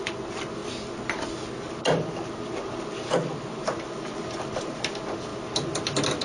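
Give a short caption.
Scattered light clicks and knocks of gloved hands handling tools and parts at a small lathe's tool post.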